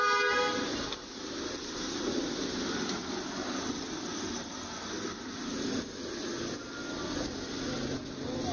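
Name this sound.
car horn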